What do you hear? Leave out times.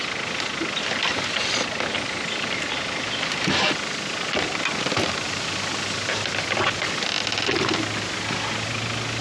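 Fishing tackle handled in a small boat: scattered light clicks and knocks from the rod, reel and line.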